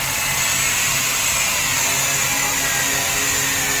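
Steady machine whir with a thin high whine that drifts slightly in pitch over a low hum: machinery running in a car-body workshop.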